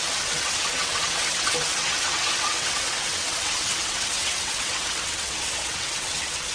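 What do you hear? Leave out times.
Shower spray running steadily, an even hiss of falling water.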